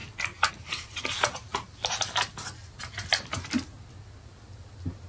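Quick light clicks and rattles of a metal-bodied jackknife lock pick set being handled and taken out of its small box, with some rustling of packaging. The clicking stops about four seconds in, with one faint tap near the end.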